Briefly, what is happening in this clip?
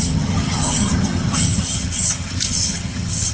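Remage barrel nut being turned by hand onto the rifle barrel's threads: faint, repeated short scraping of steel on steel.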